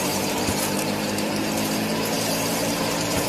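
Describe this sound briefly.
Small motor of a miniature model machine running steadily, a whine over a dense rattle.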